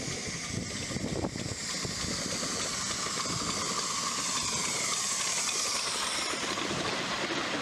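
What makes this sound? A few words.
steam locomotive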